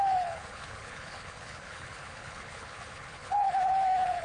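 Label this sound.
bird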